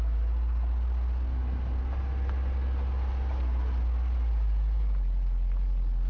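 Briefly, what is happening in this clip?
VW T3 Syncro van driving slowly off-road.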